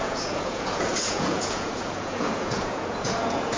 Mercat de Santa Caterina
Market with a Gaudinian style structure.
Barcelona, Spain, January 2011